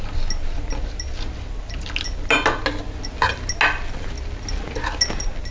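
A steel spoon clinking and scraping against a stainless steel bowl, mixing desiccated coconut powder with milk. The clinks come irregularly and are busiest in the middle.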